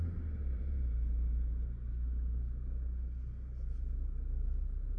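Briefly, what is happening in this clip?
Road traffic.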